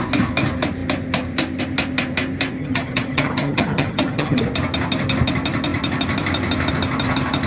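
Quarry machinery working: a diesel engine's steady drone under a rapid, even hammering of about eight knocks a second that quickens after the middle.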